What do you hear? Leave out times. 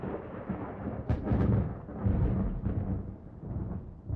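A thunderclap.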